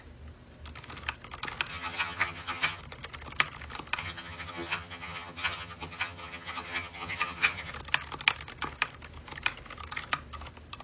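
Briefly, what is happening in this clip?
Typing on a custom HHKB-layout mechanical keyboard with Zilent V2 silent tactile switches.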